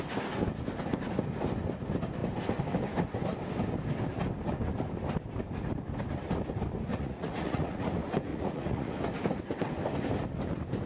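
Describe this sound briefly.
A train of coaches behind LMS 4F steam locomotive 43924 running along the line: a steady loud rumble with the clatter of wheels over rail joints.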